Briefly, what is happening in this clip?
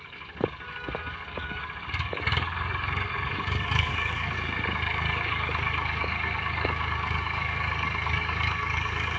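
Farmtrac 45 tractor's three-cylinder diesel engine running steadily as it pulls a potato digger through the field, growing louder as the tractor comes closer.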